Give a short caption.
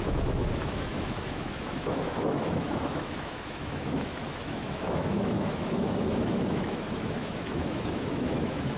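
Steady rain falling on a corrugated roof and leaves.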